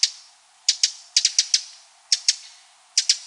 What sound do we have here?
Sound effects > Animals
eurasian wren alarm (close)
Eurasian/northern wren alarm call. Recorded from 1.5m distance. Location: Poland Time: November 2025 Recorder: Zoom H6 - SGH-6 Shotgun Mic Capsule
alarm-signal, nature, alarm, forest, northen-wren, alarm-call, bird, wren, field-recording, euroasian-wren, single, call